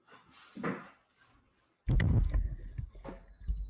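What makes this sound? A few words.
thumps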